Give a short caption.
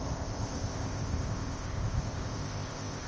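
Road traffic on the road running beneath.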